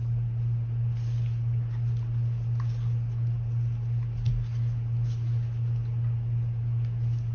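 Steady low hum, with faint rustles and light clicks of hands working an opened Penn Spinfisher 550SSG spinning reel and its handle. A sharper click comes about halfway through.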